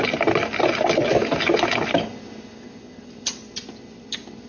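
Spoon stirring a wet seasoning mixture in a plastic tub, a rapid run of scrapes and clicks that stops about two seconds in. Then three sharp clicks as a glass jar is handled.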